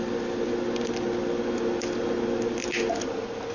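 Flush-cut snips clipping parts off a clear plastic sprue: a few faint clicks, with the sharpest snip about two and a half seconds in.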